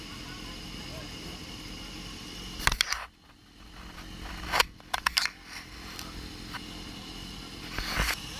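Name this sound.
motorcycle engine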